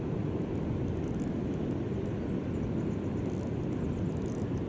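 River rapids rushing steadily over rocks, a constant, even water noise with no breaks.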